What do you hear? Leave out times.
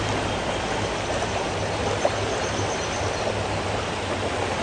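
Steady, faint rush of flowing water.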